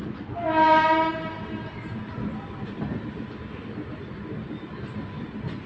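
The WAP7 electric locomotive's horn sounds one blast of about a second from the head of the train. It is heard from a coach over the steady rumble and clatter of the train running on the rails.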